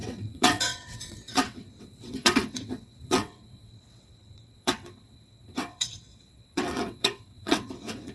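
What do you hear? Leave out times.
Stainless steel wood-stove parts and flue pipe sections being handled and fitted together: irregular metallic clinks and knocks, a dozen or so spread through the stretch.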